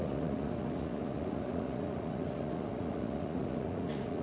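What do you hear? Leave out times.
Steady machine hum holding a few fixed low tones over a faint hiss, unchanging throughout.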